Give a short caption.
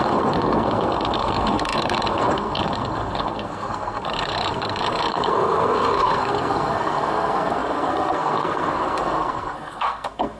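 Motorcycle engine running under way, its pitch rising and falling with the throttle over wind and road noise.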